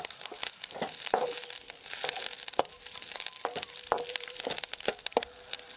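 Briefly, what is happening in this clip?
Long thin green chillies sizzling and crackling in hot oil in a steel wok, with a wooden spatula scraping and tapping against the pan as they are stirred.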